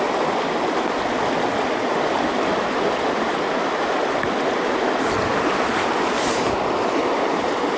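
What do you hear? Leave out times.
Shallow, rocky stream running over stones close by: a steady, even rush of water.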